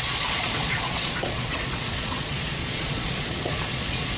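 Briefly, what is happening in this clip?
Gram-flour batter hitting hot ghee in a kadhai.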